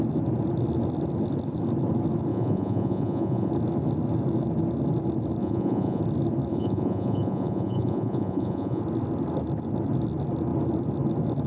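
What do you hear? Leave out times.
Car on the move: a steady rumble of tyre and road noise mixed with engine hum.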